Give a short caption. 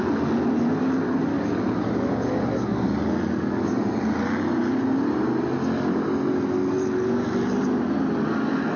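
Several BriSCA F1 stock cars' V8 engines racing together, their pitch rising and falling over and over as the drivers accelerate and lift for the corners.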